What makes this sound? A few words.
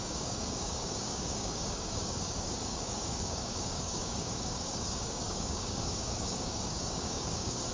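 white noise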